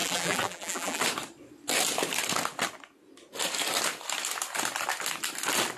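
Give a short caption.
Plastic snack-chip packets crinkling as they are handled and stacked, in four rustling bursts with short pauses between.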